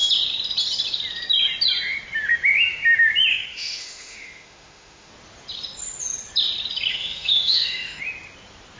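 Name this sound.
bird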